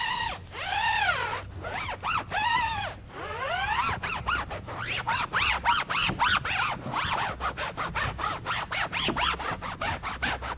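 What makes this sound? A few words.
applicator pad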